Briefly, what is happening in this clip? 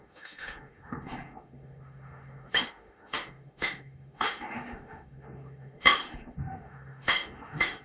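A metal spoon and fork clinking irregularly against a glass salad bowl, about a dozen sharp clinks, while a chickpea salad is tossed.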